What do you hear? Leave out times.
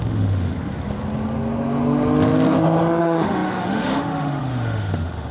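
Cars lapping a race circuit one after another, among them an Audi A6 saloon and Honda Civics. Each engine revs up and falls back through the gears as it passes. The sound changes abruptly several times as the footage cuts from one car to the next.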